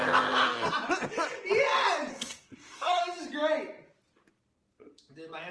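Garbled voice of a young man speaking through a mouth stuffed with marshmallows, mixed with laughter, for about four seconds; after a short pause, more voice near the end.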